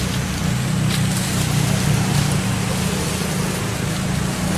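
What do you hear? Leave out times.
A steady low motor hum.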